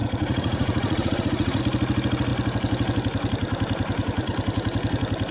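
Engine of a farm bike running steadily while it moves slowly behind a mob of sheep: a continuous, evenly pulsing putter that holds at about the same level throughout.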